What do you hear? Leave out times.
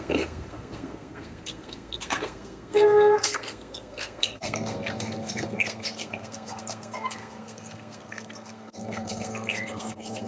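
Wet chewing and mouth clicks of a person eating chicken biryani by hand.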